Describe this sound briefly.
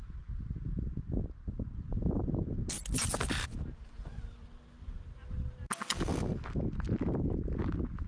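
Wind buffeting an action camera's microphone outdoors: a dense low rumble that gusts up and down, with a few short, harsher blasts.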